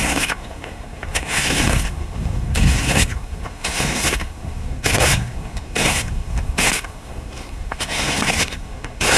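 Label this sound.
snow shovel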